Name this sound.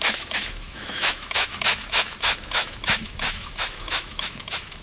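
spray bottle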